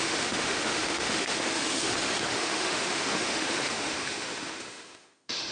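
Rain falling steadily on rainforest foliage: an even hiss with scattered drop ticks. It fades away about four and a half seconds in, and after a short silence comes back.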